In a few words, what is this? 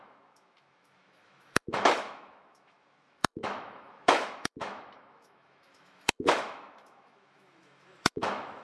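pistol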